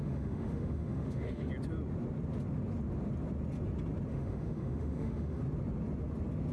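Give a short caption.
Steady low rumble inside an Airbus A330neo's passenger cabin in cruise flight: engine and airflow noise that does not change.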